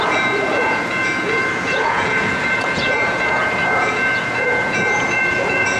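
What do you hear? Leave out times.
Railroad grade-crossing warning bell ringing steadily as the train approaches.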